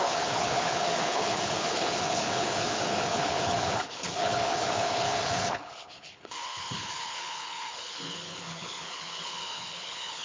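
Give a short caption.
Pressure washer spraying water onto a car's bodywork: a loud steady hiss of spray with a steady whine from the machine. It breaks briefly.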